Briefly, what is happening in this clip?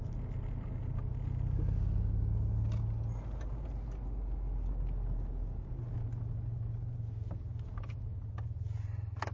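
Vauxhall X30XE 3.0 V6 24-valve engine with a 2.5-inch exhaust, revving hard under acceleration.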